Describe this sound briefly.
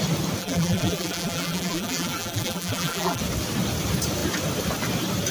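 Heavy rain pouring steadily in a severe thunderstorm: a gully washer. A few sharp ticks stand out from the downpour.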